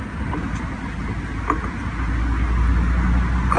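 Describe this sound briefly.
A thumbnail rubbing and flaking the wax coating off an apple's skin: faint scattered clicks and scratches.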